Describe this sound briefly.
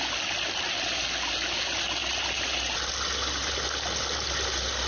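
Irrigation ditch water flowing into a flooded rice paddy, a steady rushing and bubbling of water.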